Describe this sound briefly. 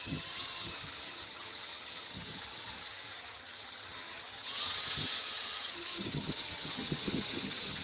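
Angle grinder cutting through a metal davit tube, a loud steady high grinding whine.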